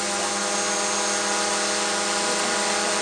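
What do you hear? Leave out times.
Steady buzzing hum of small motors, holding one even pitch with many overtones.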